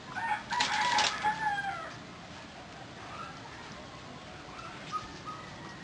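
A rooster crows once, about half a second in, a call of about a second and a half that holds and then falls away at the end; fainter short calls follow later.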